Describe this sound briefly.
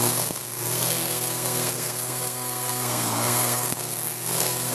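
Two-stroke brush cutter with a nylon-line trimmer head running at cutting speed as the line cuts through grass. The engine note is steady, dipping and picking up again a few times.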